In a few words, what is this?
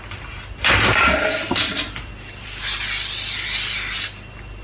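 aerosol spray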